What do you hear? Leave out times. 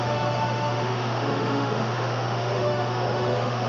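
LG countertop microwave oven running mid-cook: a steady low hum over an even hiss, unchanging throughout.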